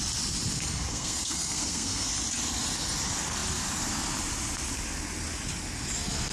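Road traffic on a city street, with cars close by at a pedestrian crossing: a steady low rumble of engines and tyres.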